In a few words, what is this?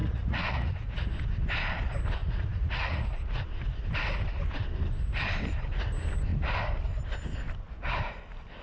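running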